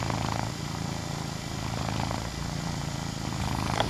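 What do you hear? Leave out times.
Domestic cat purring close to the microphone.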